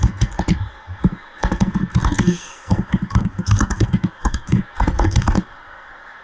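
Typing on a computer keyboard: quick bursts of key clicks, broken by a pause of about a second around five and a half seconds in.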